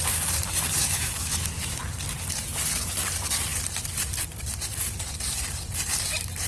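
Dry fallen leaves crackling and crunching as a goat walks and noses through them while foraging, a dense run of small crackles over a low steady rumble.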